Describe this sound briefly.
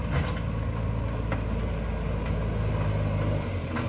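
JCB 3DX backhoe loader's diesel engine running under work, its note shifting several times as the machine drives and works its loader bucket. Occasional sharp metallic clanks.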